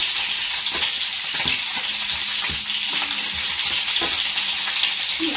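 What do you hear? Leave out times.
Lamb ribs sizzling in hot oil in a non-stick frying pan: a steady frying hiss. Tongs clack and scrape against the pan now and then as the ribs are turned.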